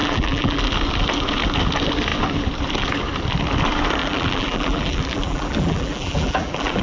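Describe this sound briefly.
Specialized Rockhopper hardtail mountain bike ridden along a dirt singletrack: tyres rolling with the bike rattling and knocking over bumps, and wind rushing on the microphone.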